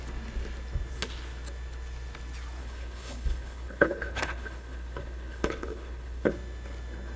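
Steady low hum with a few short knocks and clicks of objects being handled on a wooden pulpit near its microphone, the loudest about three and a half seconds in.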